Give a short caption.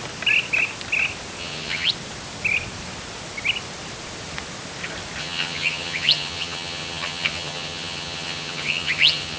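Birds chirping: short chirps repeated irregularly, with a few quick rising whistles, over steady low background noise.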